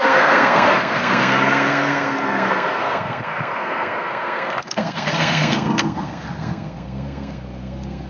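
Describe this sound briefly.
A 1983 VW Jetta approaches and passes, its engine and tyre noise swelling.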